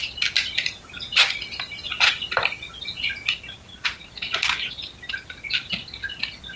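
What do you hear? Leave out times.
A hand handling small pots of potting soil, pressing the soil and shifting the pots in their clear saucers: scattered soft clicks, taps and crunches.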